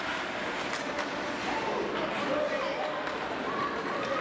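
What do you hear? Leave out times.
Sounds of an ice hockey game in an arena: indistinct voices calling out throughout, with sharp knocks and slams of sticks and puck against the ice and boards.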